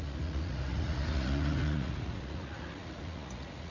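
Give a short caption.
A motor vehicle driving past on a wet road.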